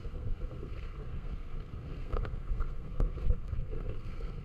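Kayak moving through choppy sea: water splashing along the hull and wind buffeting the microphone, with three sharp knocks in the second half, the loudest about three and a half seconds in.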